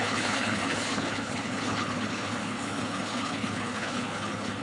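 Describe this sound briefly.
John Deere 4440 tractor's six-cylinder turbo diesel engine running steadily under load as it pulls a John Deere 780 Hydra Push manure spreader flinging manure out the back.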